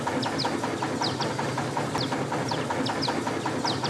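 A small boat's engine running steadily with a fast, even ticking, heard over open water. Short high falling chirps recur over it throughout.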